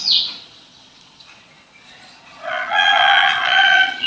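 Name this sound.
rooster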